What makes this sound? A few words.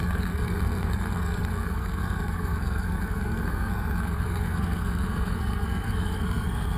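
helicopter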